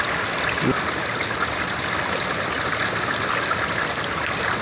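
Steady running water, with small splashes from koi crowded in a net and hands working among them in shallow pond water.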